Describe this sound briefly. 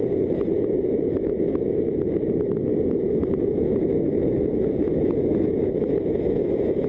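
Steady, loud wind buffeting and road noise from a car driving along a lane at speed, picked up by a camera mounted outside over the bonnet, with the car's running noise blended underneath.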